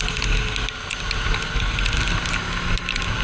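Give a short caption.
Motorcycle riding at speed on a wet highway in rain: steady wind and tyre-spray rush over the engine.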